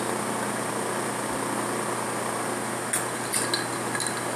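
Steady hiss of a small electric desk fan, with a few light clicks in the second half.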